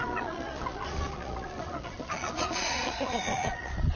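A flock of chickens clucking, several birds' short calls overlapping.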